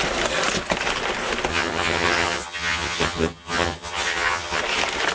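Brown kraft packing paper rustling and crinkling as it is pulled and crumpled inside a cardboard shipping box.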